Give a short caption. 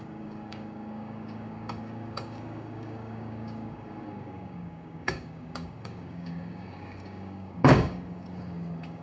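Moped engine crankcase halves being pressed and knocked together: a few light clicks.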